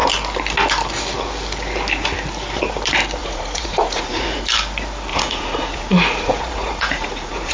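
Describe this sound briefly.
Mouth sounds of eating fufu with okra soup by hand: chewing with irregular sharp wet smacks and clicks.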